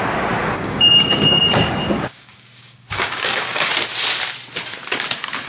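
Steady background rumble of a parking garage with a brief high beep and a few clicks, then a cut; from about three seconds in, paper and plastic shopping bags rustling and crinkling as they are carried and handled.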